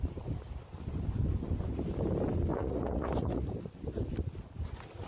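Wind buffeting the microphone with a steady low rumble. Through the middle, short scratchy strokes of a pen drawing lines on a notepad.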